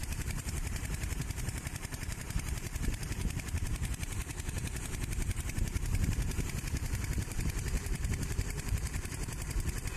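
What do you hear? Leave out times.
Small stationary engine driving a water pump, running steadily. Its discharge gushes from the outlet pipe and splashes into the water below.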